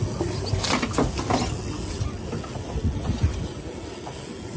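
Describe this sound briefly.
Low rumbling wind and boat noise on open water.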